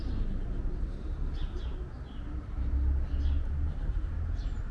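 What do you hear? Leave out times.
Small birds chirping and twittering in quick, separate calls throughout, over a low, uneven rumble.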